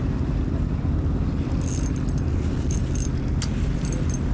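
Wind buffeting the microphone as a steady low rumble. From about two seconds in come faint small ticks and one sharper click of an ultralight spinning rod and reel being handled.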